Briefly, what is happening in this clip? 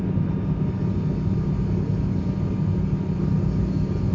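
Twin turboprop engines and propellers of an ATR 42 droning steadily, heard inside the cabin on final approach; the drone shifts lower in pitch shortly before touchdown.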